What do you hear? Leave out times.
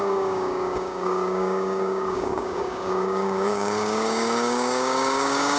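2012 Porsche Cayman S's 3.4-litre flat-six engine, heard from inside the cabin at track speed.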